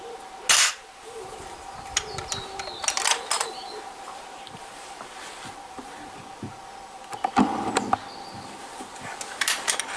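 1928 Haenel Model 2 .177 spring-piston break-barrel air rifle firing once, a sharp crack about half a second in, followed by a few light metallic clicks. Later the barrel is broken open and closed again to cock and reload, with a clatter about halfway through and more clicks near the end.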